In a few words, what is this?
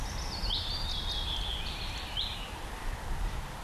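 bird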